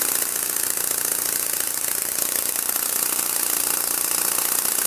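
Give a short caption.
Flapping-wing robotic hummingbird mechanism running.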